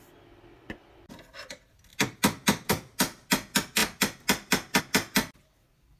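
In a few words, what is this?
arc welder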